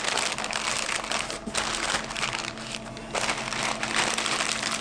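Pink butcher paper crinkling and rustling as it is folded and rolled tightly around a smoked brisket, with a short lull about three seconds in.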